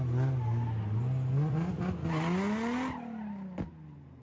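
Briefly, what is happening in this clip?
Drift car engine revving hard, its pitch sweeping up and down with the throttle, with tyres squealing as the car slides.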